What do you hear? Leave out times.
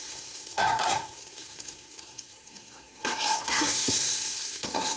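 Water poured into a hot steel pot of masala-fried chickpeas, hissing and sizzling loudly.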